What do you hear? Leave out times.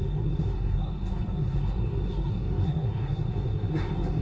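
Airliner cabin hum heard from a window seat: a steady low rumble with a constant whine from the jet engines and air system as the plane moves slowly from the gate.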